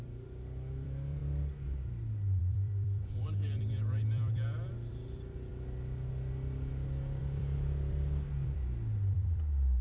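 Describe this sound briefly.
Honda Civic Si's K20 four-cylinder engine heard from inside the cabin as the car accelerates through the gears.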